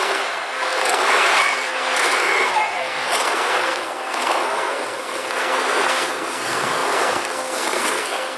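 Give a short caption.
Kushlan electric concrete mixer running, its motor giving a steady hum while the drum tumbles a wet mix of mortar and crushed stone.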